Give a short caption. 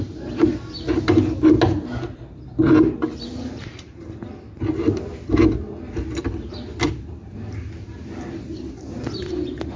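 A puppy moving about inside a wooden dog house: a run of knocks and bumps.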